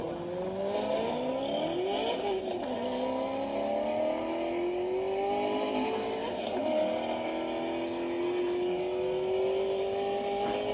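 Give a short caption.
Sports car engines revving hard through the gears, the pitch climbing and dropping back at each shift.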